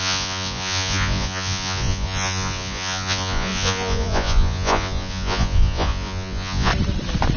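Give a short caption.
Footsteps on bare rock and dry grass, irregular clicks and scuffs, over a low wind rumble on the microphone, with a thin steady high-pitched tone throughout.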